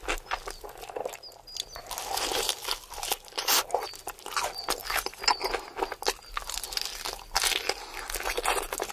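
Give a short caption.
Close-up eating sounds: a man chewing and smacking on meat and rice, with his hand squishing and mixing rice on a banana leaf, a dense crackly run of wet smacks and clicks.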